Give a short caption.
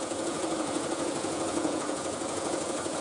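Belt-driven plastic crushing machine running steadily while scrap plastic is fed in and ground: a dense, continuous rattle over a constant hum.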